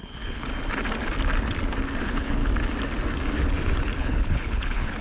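Mountain bike riding fast over dry, loose dirt, with wind rushing over the action camera's microphone and the steady rumble and crunch of knobby tyres, plus a few sharp rattles near the end.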